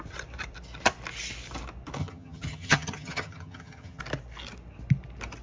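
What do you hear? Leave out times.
Gel polish bottles and their packaging being handled: scattered light clicks and knocks.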